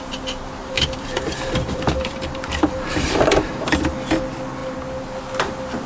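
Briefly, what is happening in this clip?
Jumper-cable clamps and cables handled and clipped on: scattered clicks and knocks.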